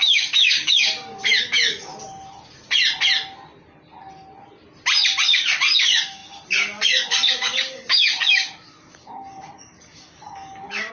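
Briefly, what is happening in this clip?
Caged parrots squawking: shrill, high calls repeated rapidly in several bursts.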